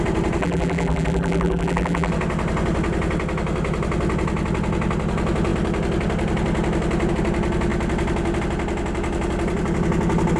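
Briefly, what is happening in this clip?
Small vintage diesel tractor engine running under way with a fast, even knocking beat.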